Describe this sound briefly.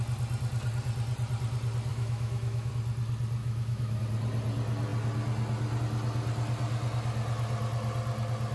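2009 Dodge Challenger SRT-8's 6.1-litre V8 idling steadily.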